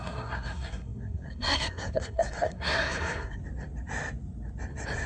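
A Yorkshire terrier sniffing at a piece of sweet potato held to her nose: a string of short breathy sniffs and breaths, with three quick little squeaks just before the middle.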